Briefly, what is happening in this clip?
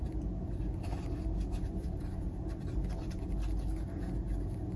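Paintbrush scrubbing acrylic paint onto a canvas board: soft, irregular scratchy rubbing strokes over a steady low hum.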